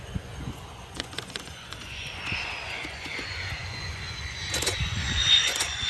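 Jet engine of an F-16 Fighting Falcon landing and rolling out, a high whine that slowly falls in pitch while the jet noise grows steadily louder from about two seconds in.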